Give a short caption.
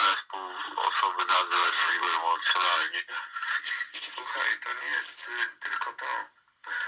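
Recorded speech from a conversation played back through a computer's speakers.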